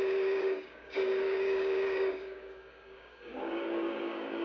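Steam-whistle sound from the onboard sound system of O gauge Lionel model steam locomotives, played through the models' speakers: two long blasts with a short break about a second in, then, after the second fades, a lower-pitched, wavering whistle comes in at about three and a half seconds.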